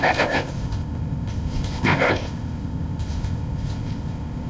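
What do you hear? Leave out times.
Kitchen handling sounds.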